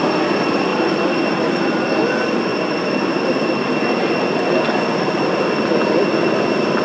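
Steady outdoor drone of insects at a constant high pitch over an even hiss, with a few faint short chirps.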